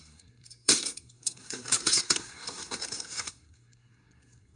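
Solid brass belt buckles clinking against one another as they are handled and sorted: a sharp clink about a second in, then a quick run of clinks for about two and a half seconds.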